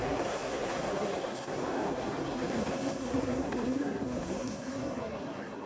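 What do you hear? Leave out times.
Freight train of empty double-stack well cars rolling past at close range: a steady rumble of steel wheels on rail with a thin, high wheel squeal.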